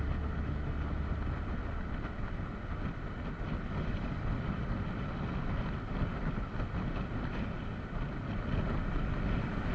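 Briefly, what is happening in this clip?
Wind rushing over an action camera's microphone while riding a motor scooter, with the scooter's engine and road noise running underneath.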